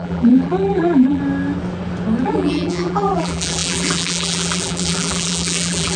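Bathroom sink tap turned on about halfway through, water running steadily into the basin over a steady low hum. Earlier a voice hums a few short notes.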